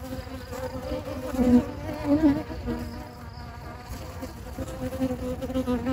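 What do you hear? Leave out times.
Honeybees buzzing as they forage in a dragon fruit flower.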